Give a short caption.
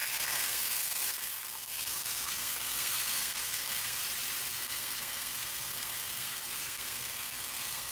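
Beef shoulder roast searing in hot oil in a cast-iron skillet: a steady sizzle.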